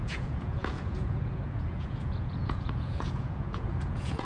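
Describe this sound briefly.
Tennis balls struck by racquets and bouncing on a hard court.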